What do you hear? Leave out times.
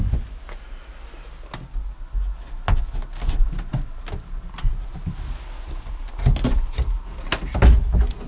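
A stuck wooden door being forced open: repeated thumps, knocks and scraping as it is pushed and worked loose.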